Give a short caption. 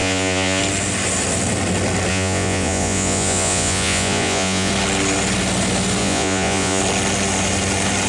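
Zeppelin NT airship's piston engines and propellers running steadily, the pitch of the engines shifting up and down in small steps.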